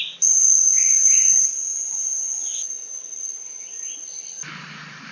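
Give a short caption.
Forest ambience: birds chirping in short calls, with insects droning in high, steady tones.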